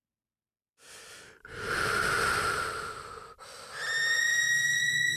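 Silence for about a second, then breath-like rushing noise in two swells, like heavy breathing. Nearly four seconds in, a steady high-pitched tone with overtones comes in and holds.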